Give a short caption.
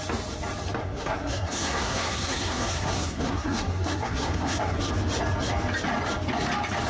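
Forging press hot-forging a steel clutch-gear blank, with a steady, loud mechanical din and a hiss. Stretches of rapid, even clatter come through it.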